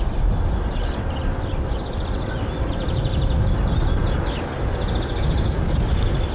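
Low, steady rumble of a distant container freight train approaching, with small birds chirping in short repeated trills over it.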